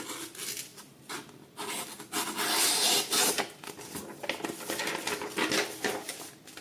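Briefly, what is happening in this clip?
Camillus folding knife blade slicing through paper.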